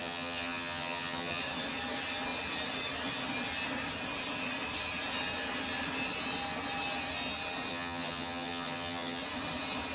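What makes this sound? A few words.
lathe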